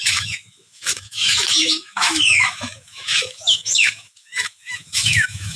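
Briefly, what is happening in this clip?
Small birds chirping, many short sharply falling calls one after another, with low dull bumps underneath.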